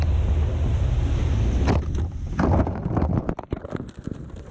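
Heavy wind rumble on the microphone of a speeding jet ski, with water spray hiss. From about one and a half seconds in comes a rapid series of sharp cracks and snaps as the jet ski ploughs through tree branches.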